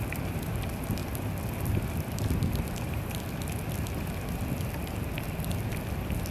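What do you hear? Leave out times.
Heavy rain falling steadily, with scattered close raindrop ticks over an even hiss and a low rumble underneath.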